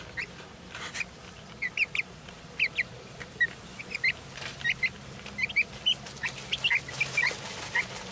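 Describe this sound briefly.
Black Sex Link (Black Star) chicks peeping.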